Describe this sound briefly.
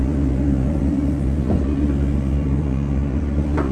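Hyundai hydraulic excavator's diesel engine running steadily at constant speed while it works, with a couple of short knocks.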